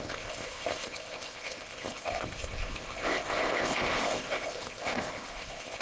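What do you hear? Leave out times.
Irregular rustling and scraping of thin bamboo strips being pulled and wrapped around a bundle of bamboo poles, with a few sharp clicks of bamboo knocking.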